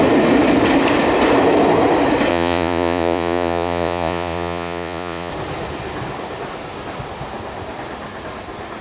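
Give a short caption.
BR Standard Class 4MT 2-6-4 tank locomotive No. 80078 and its coaches crossing a girder bridge, the wheels clattering rhythmically over the rail joints.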